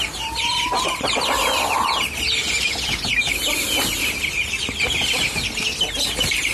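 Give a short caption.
A flock of young chicks peeping continuously in a dense, high-pitched chorus.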